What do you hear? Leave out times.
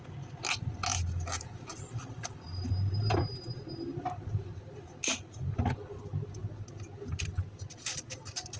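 Hands peeling the green calyxes off eggplants and laying them on parchment paper in a metal tray: scattered soft clicks, small crisp tearing and paper rustles.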